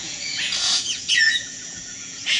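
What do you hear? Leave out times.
Amazon rainforest dawn chorus: many birds calling over one another in short chirps and whistles, opening with a quick run of falling piping notes.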